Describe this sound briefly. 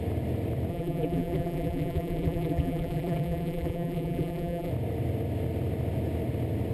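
Light propeller aircraft in flight: its engine and propeller run steadily without change, heard loud from a camera mounted outside under the wing.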